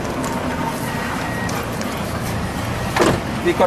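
Steady low running noise of a vehicle engine, with a short loud shout about three seconds in and brief voices just before the end.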